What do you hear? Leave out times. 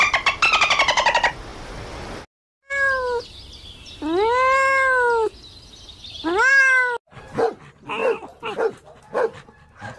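A run of animal sounds cut one after another. First, dolphin whistles rising and falling over a fast click train.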